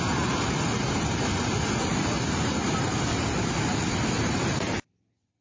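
Floodwater rushing over a dam spillway, a loud steady rush from a full reservoir spilling over; it cuts off abruptly about five seconds in.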